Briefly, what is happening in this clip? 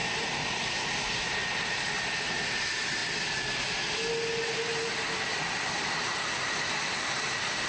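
F-22 Raptor's twin Pratt & Whitney F119 turbofans running at taxi power: a steady, loud jet rush with a high whine that drifts slightly in pitch.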